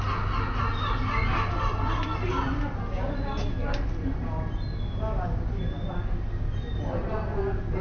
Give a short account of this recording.
reading poem Pošast ali Metulj? (Mostru o pavea?), Pier Paolo Pasolini